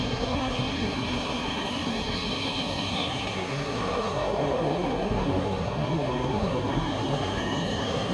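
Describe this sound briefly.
Experimental ambient soundtrack.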